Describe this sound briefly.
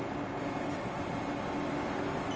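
2011 Haas ST-10T CNC lathe indexing its tool turret from station to station: a steady machine hum.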